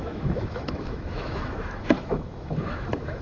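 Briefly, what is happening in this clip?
Steady low rumble of wind and water around a small boat at sea.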